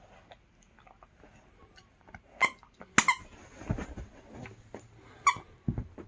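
Squeaker inside a plush dinosaur dog toy squeaking a few times as a dog bites at it, the first about two and a half seconds in and the last about five and a half seconds in. Soft mouthing and dull thumps of the dog working the toy come between the squeaks.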